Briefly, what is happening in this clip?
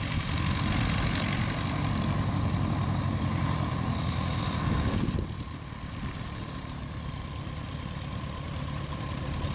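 Robin DR400 light aircraft's piston engine running at low taxi power, propeller turning, a steady low hum.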